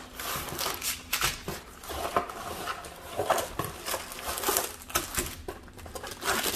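Packaging rustling and crinkling as kit items are taken out of a cardboard box, in irregular handling noises with small sharp crackles and ticks.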